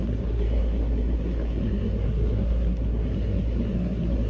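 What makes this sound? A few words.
aircraft engine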